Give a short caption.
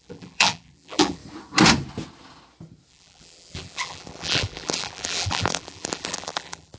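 Wooden engine-compartment cover of a boat being moved and shut: a few loud knocks and thumps.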